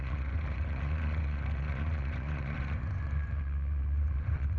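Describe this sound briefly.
Boat motor running steadily under way, with the rush of water and wash from the wake.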